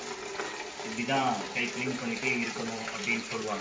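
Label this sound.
water tap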